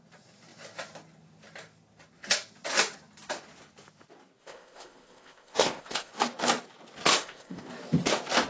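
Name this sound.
toy blaster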